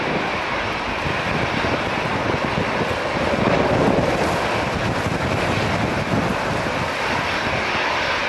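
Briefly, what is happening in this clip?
Boeing 737-400's CFM56-3 turbofan engines at takeoff thrust as the jet rolls down the runway, lifts off and climbs away.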